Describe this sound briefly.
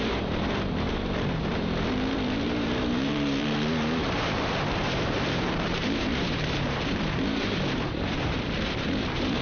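2006 Honda CRF450R single-cylinder four-stroke on an FMF full exhaust being ridden, with wind rushing over the microphone.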